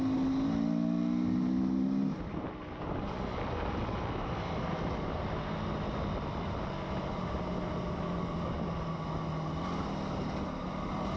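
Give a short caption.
Honda CRF250X's single-cylinder four-stroke engine running under way, heard from on the bike with wind rush.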